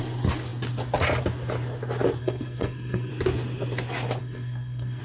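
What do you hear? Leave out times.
Handling noise from a shadowbox frame being turned over on a table: scattered light knocks and taps of the frame and its backing board.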